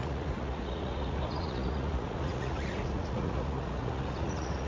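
Steady wind noise on the microphone and river water, with a few faint high bird chirps.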